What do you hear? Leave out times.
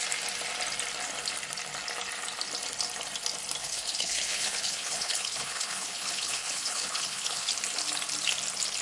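Needlefish pieces frying in hot oil in a nonstick frying pan: a steady sizzle with fine crackling.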